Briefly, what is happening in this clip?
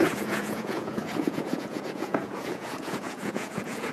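A cloth rag rubbing over a horsehide leather boot in many quick strokes, buffing wax polish to a shine.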